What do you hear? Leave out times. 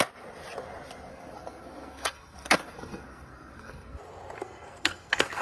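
Skateboard wheels rolling on concrete, with several sharp clacks as the board is popped and lands on the ground during flat-ground tricks.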